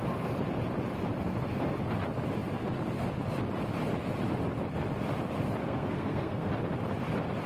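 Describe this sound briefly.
Steady rushing noise from a moving tour bus on a rain-soaked road: wind buffeting the microphone over the bus's running and road noise.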